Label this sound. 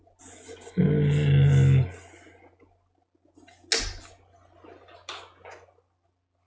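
hum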